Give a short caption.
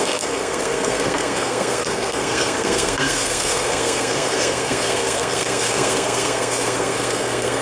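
Crushed garlic and ground pepper sizzling in a little hot oil in a pot while being stirred, with light scraping and tapping of the utensil against the pot.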